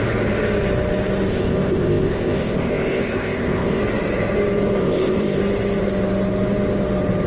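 Steady mechanical hum of a vehicle's motor heard inside the cabin, dipping slightly in pitch and cutting off near the end.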